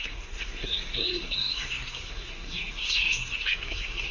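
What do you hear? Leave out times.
Woodland birdsong: several small birds chirping and trilling high up.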